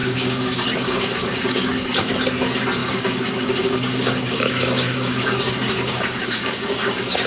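Aquarium filter running: a faint, steady trickle of water with small drips over a low, steady hum.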